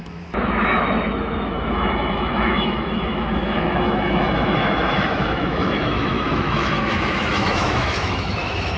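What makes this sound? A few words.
airliner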